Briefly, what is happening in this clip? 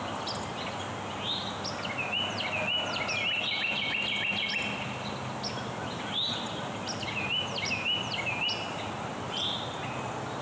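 Small birds calling.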